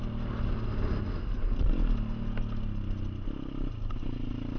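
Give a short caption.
Pit bike engine running hard around a dirt motocross track, heard from a camera mounted on the bike.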